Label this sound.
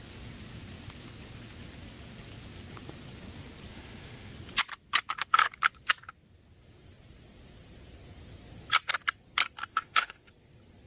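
deer call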